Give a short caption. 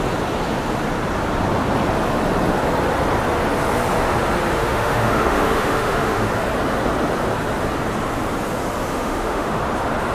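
Steady rush of city road traffic, cars passing on the street beside the pavement with a low engine hum that swells and fades a little.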